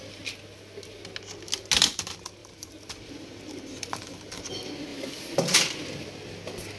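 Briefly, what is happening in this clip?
Handling noises from taking a laptop apart: scattered clicks and taps of a screwdriver and plastic parts.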